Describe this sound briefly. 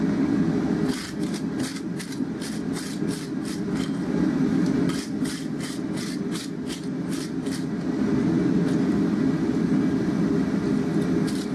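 Steady roar of a gas forge burner.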